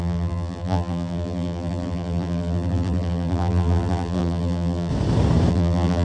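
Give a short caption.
Motorcycle engine running under way with wind rush on the helmet-mounted microphone.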